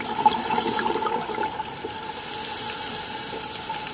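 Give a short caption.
Scuba diver breathing through a regulator, heard underwater.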